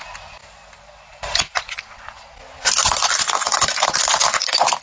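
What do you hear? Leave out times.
Plastic bottles packed with water beads crunching and cracking under a car tyre, in a run of short bursts of crackling that start and stop abruptly, with brief silences between them.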